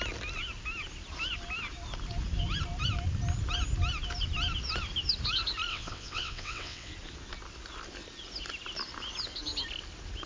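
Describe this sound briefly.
Many wild birds chirping and calling at once, high-pitched trills and short notes throughout.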